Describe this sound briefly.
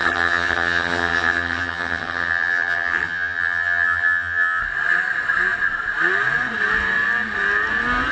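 Snowmobile engine running under way, its pitch rising and falling again and again with the throttle, over a steady high whine and hiss.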